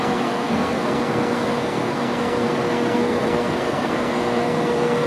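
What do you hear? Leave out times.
Avanti West Coast Class 390 Pendolino electric train running slowly toward the platform, giving a steady electrical hum with a held mid-pitched tone over a wash of rolling noise.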